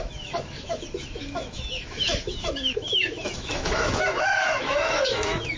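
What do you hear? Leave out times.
Chickens clucking, mixed with many short high chick peeps.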